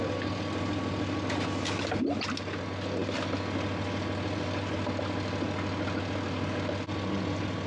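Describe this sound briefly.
Hydraulic oil trickling into a plastic bucket, with scattered metal clicks and knocks as the spin-on hydraulic filter is worked off the filter mount of a John Deere tractor, over a steady engine-like hum.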